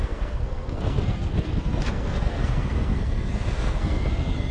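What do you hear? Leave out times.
Strong wind buffeting the microphone over the rush of water and spray along a sailboat's hull as it heels.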